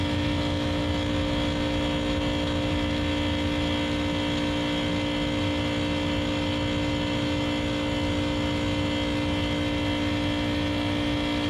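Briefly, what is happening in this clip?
A steady machine hum made of several unchanging tones, a low drone the strongest, with no change throughout.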